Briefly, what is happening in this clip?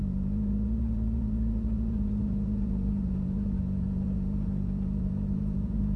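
Jeep Wrangler engine running at low speed on an off-road trail, with a steady low rumble and a pitch that rises and falls gently with the throttle.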